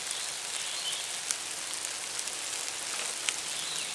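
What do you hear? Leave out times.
Woodland ambience.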